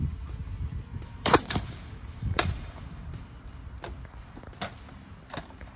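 Floor-pump strokes pressurising a bottle rocket, then a sharp, loud burst of air about one and a half seconds in as the rocket releases from its launcher. A few scattered knocks and clicks follow.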